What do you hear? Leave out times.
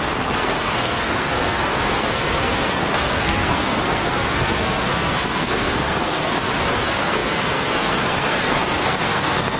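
Heavy rain falling in a steady, even downpour, with water running off across the ground.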